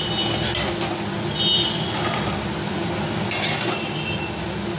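A metal spatula scraping and clinking against a steel wok and plate as fried food is served. There are sharp clinks about a second in and again about three and a half seconds in, with brief metallic ringing, over a steady low hum.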